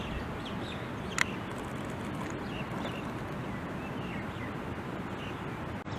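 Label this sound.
bird chirps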